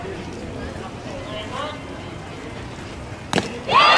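A baseball fastball popping into the catcher's leather mitt once, sharp and brief, about three and a half seconds in, on a swinging strike three. Faint crowd voices sit beneath it.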